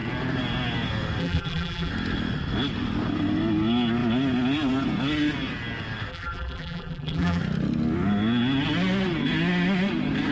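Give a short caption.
KTM 150SX two-stroke single-cylinder dirt bike engine being ridden hard, its pitch rising and falling over and over as the throttle is opened and shut and gears change.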